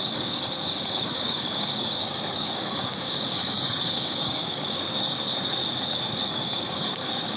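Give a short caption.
Steady, high-pitched chorus of night insects, a continuous pulsing trill, over a constant low background rumble.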